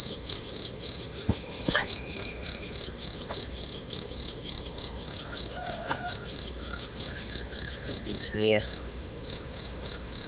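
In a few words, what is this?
cricket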